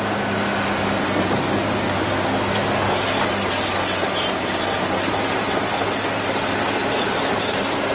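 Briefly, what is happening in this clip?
Liebherr R962 Litronic crawler excavator's diesel engine running steadily as it works.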